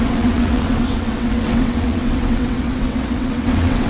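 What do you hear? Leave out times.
Interior sound of a 2012 Nova LFS city bus under way.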